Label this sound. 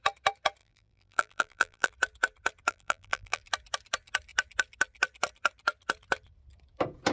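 blower motor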